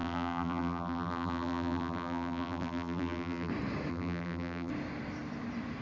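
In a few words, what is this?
motorcycle engine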